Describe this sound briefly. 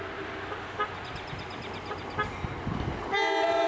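NJ Transit commuter train approaching and sounding its multi-tone air horn in two long blasts.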